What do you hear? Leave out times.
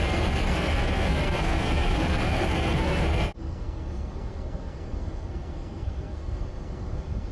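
Steady cabin noise in a Boeing 777-300ER cockpit while taxiing: a low rumble under a constant airy hiss.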